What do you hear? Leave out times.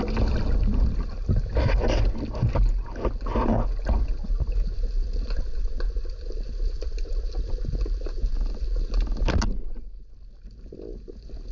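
Water noise picked up by an underwater action camera: a steady low rumble of moving water with muffled sloshing and scattered sharp clicks.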